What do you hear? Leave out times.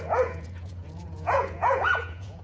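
Dogs barking in repeated bursts of several quick barks with short pauses between them.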